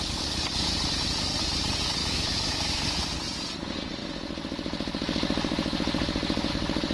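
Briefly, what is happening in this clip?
Stationary single-cylinder diesel engine running steadily, driving a large circular saw blade that rips through a coconut-wood log. The engine's fast even chugging sits under the hiss of the blade in the wood.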